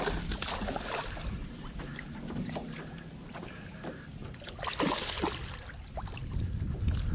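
A hooked largemouth bass being reeled in beside a small aluminium boat, with water splashing and lapping in irregular bursts and one louder splash a little past halfway. Wind rumbles on the microphone underneath.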